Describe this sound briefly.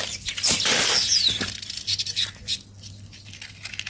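Dry brush and twigs rustling and snapping, with paper crinkling as it is stuffed under the pile.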